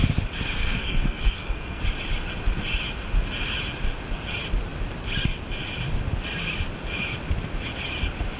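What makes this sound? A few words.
fishing reel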